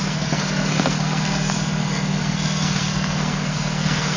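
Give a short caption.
Car engine idling steadily, a low even hum with no change in speed, with a few faint clicks over it.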